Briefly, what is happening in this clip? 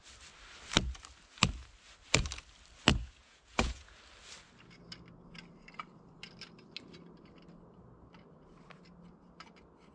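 Axe chopping the dry branches off a fallen dead tree: about two dozen sharp wooden strikes at an uneven pace.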